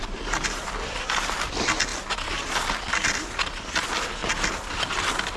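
Cross-country skis swishing and scraping over groomed snow, with poles planting, in a steady stride rhythm of surges about every half second with sharp clicks mixed in.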